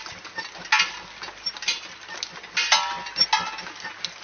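Livestock bells clanking irregularly, single ringing strikes a second or so apart, with a quick cluster of three a little past the middle.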